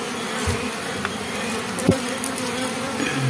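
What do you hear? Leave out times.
Honeybees buzzing steadily around an opened hive box. A few sharp knocks cut through the buzzing.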